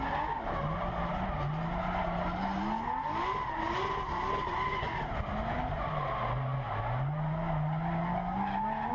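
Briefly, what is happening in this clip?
800 hp Nissan S15 Silvia drift car heard from inside the cabin, its engine revving hard, the pitch climbing and dropping again and again as it is driven sideways. Tyres are skidding and squealing throughout.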